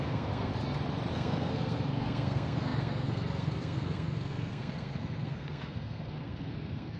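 A steady low rumble of background noise, easing off slightly in the second half.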